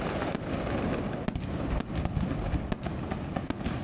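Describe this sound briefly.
Aerial fireworks display.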